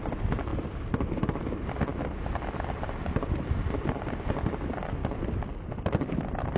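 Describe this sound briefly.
Aerial firework shells bursting in a dense, continuous barrage: many sharp bangs in quick succession over an unbroken din.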